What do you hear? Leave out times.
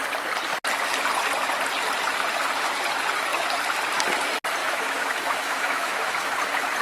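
Small forest creek running shallow over stones.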